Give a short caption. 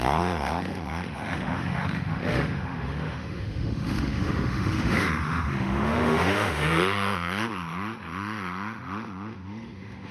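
Motocross dirt bike engine revving up and down as the throttle is worked through the turns and jumps.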